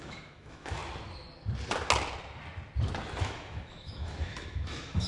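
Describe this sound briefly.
Squash rally.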